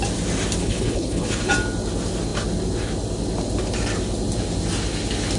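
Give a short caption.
Wooden chopsticks clicking and scraping lightly against a frying pan as toasted bread rolls are turned and moved, a few scattered taps with one brief ringing clink, over a steady low hum.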